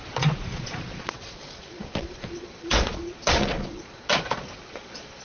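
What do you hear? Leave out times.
Irregular sharp knocks and clicks, singly and in quick clusters, over a faint steady high hiss.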